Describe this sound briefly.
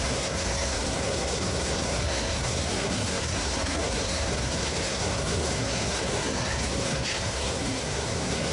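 Waterfall pouring over a stone wall into a bathing pool, a steady rush of falling water.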